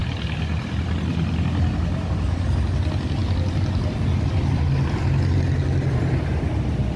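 Steady low rumble of city street traffic, vehicle engines running past, swelling slightly a couple of times as vehicles go by.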